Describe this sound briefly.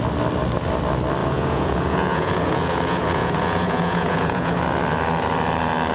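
Honda TRX450R quad's single-cylinder four-stroke engine racing at high revs, its pitch rising and falling over and over as the throttle is worked, with the engines of other racing quads close by.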